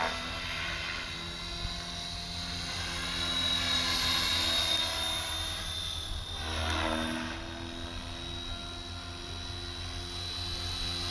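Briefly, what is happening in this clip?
Electric RC helicopter in flight: the high whine of its brushless Scorpion motor and drivetrain over the rotor blades.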